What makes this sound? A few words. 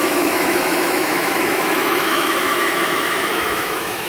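motor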